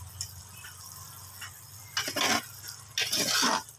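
A metal ladle stirring and scraping through simmering takway adobo in a metal pot, with two loud scraping strokes about two and three seconds in, over a low steady hum.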